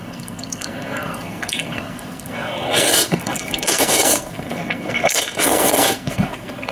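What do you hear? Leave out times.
A person eating cold, spicy chewy noodles (jjolmyeon) with chopsticks.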